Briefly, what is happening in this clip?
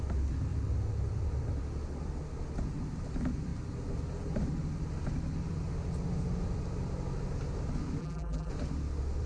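Articulated DAB city bus's diesel engine pulling and running steadily under way, heard from the driver's cab.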